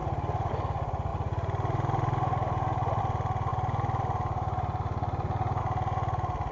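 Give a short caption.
Small motorcycle engine running steadily while being ridden at low speed over a rough dirt road.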